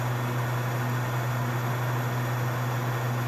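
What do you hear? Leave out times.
Steady hum of a small electric fan motor on a soldering bench.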